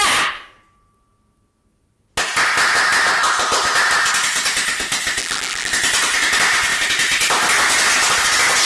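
A man's long shout of "yay!", then a short quiet gap. After that, palms rubbing together right against the microphone make a dense, loud, continuous crackle, overdriven by a recording volume set far too high.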